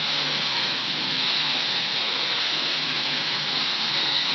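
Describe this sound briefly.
Wall water fountain running.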